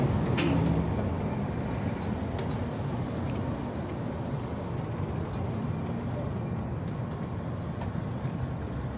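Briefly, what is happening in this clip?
Steady city street traffic noise from passing cars, with a few brief knocks.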